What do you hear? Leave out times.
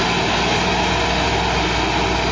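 LS tractor's diesel engine running steadily as its loader grapple holds a log up.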